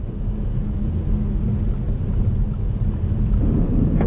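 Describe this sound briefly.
Cabin sound of a 2012 Audi A7's 3.0 TDI V6 diesel on the move in rain: a low engine drone under the rumble of tyres on a wet road, with rain on the car.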